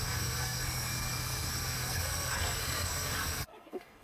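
School bus engine and road noise heard from inside the cabin: a steady, loud low rumble with hiss, and faint voices under it. It cuts off suddenly near the end.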